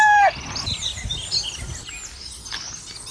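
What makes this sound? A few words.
rooster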